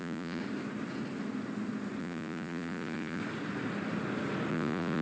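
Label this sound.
vehicle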